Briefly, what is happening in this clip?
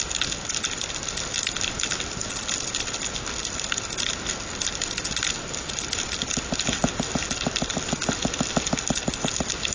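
Underwater ambience picked up through a camera housing: a steady hiss with many scattered sharp clicks and crackles.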